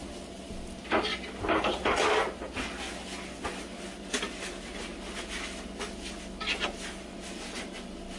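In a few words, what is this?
dishes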